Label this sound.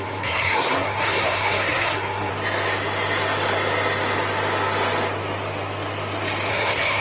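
wood lathe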